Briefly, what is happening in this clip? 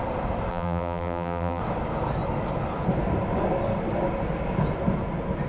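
Duewag/Kiepe B80D electric light-rail car running along the line, heard from inside: steady rolling and running-gear noise with a low rumble and a faint steady tone above it.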